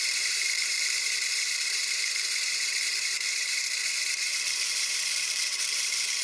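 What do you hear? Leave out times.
3D-printed plastic bevel gears meshed on a metal lathe, running steadily at high speed: 1400 RPM on the big gear, 4200 RPM on the small pinion. A steady whir with a constant high whine, holding the same pitch throughout.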